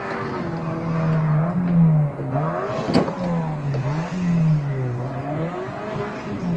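Car engine revving hard as it is raced, its pitch rising and falling again and again with each burst of acceleration and lift-off. A single sharp crack sounds about three seconds in.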